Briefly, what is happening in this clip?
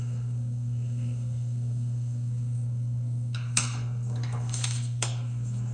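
Pencil shading on paper, faint scratchy strokes over a steady low hum.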